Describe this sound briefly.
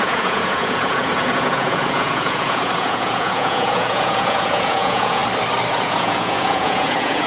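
Lionel O-gauge electric model trains running on three-rail track, including a postwar Santa Fe F-3 diesel pulling aluminum passenger cars. The motors and the wheels on the rails make a steady hum and rumble that does not change much.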